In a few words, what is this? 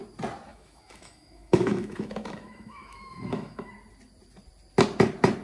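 wood knocks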